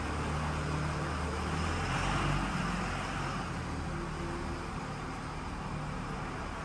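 Road traffic noise with a steady low engine hum, swelling as traffic passes about one and a half to two and a half seconds in.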